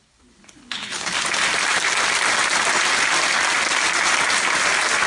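A choir's final held chord fades out, and after a brief hush an audience starts applauding about a second in, clapping steadily and loudly.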